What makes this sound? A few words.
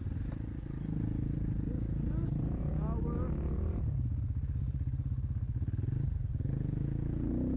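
motorcycle engine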